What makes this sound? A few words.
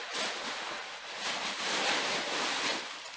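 fabric rustling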